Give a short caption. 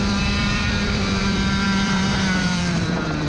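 Racing kart engine revving hard on a lap, heard on board: its pitch climbs steadily down each straight and drops sharply when the driver lifts for a corner, several times over.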